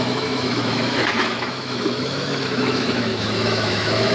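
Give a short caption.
Diesel engine of a SANY crawler excavator running while its bucket dumps broken quarry rock into a steel tipper body, the rocks clattering and banging.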